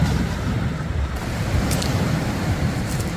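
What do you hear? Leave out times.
Sea waves washing on the shore, swelling and easing, with wind buffeting the microphone.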